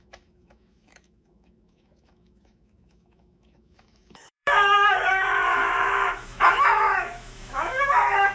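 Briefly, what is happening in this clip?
A kitten crunching dry kibble from a bowl, heard as faint scattered clicks.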